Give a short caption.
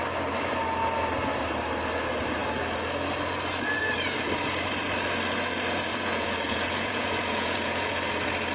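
Massey Ferguson 9500 tractor engine running steadily under load while it drives a 2-metre rotavator through wet paddy mud.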